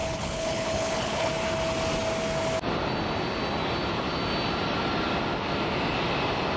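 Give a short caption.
Jet airliner engines running: a steady broad rush with a held whine.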